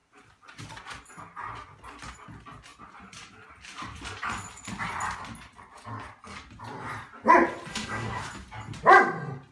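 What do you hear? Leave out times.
Dogs play-fighting: loud barks in short bursts, in three main clusters, with lower growling between them.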